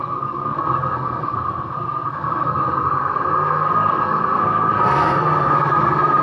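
Off-road 4x4's engine running, stuck in deep mud, getting louder from about two and a half seconds in and revving higher about five seconds in.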